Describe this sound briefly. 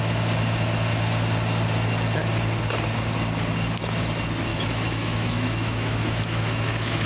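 Car engine running steadily with road noise: a constant low drone that does not change.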